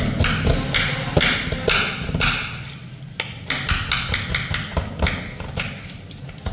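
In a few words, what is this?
knife chopping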